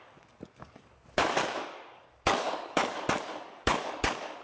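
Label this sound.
pistol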